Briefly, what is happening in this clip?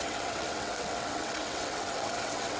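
Water boiling steadily in the bottom of a stainless-steel steamer pot on a gas stove, with a few faint clicks.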